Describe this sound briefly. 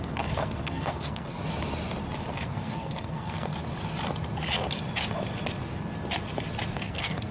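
Hand-held plastic trigger spray bottle spritzing liquid onto lemon tree leaves in a dozen or so short, irregularly spaced squirts.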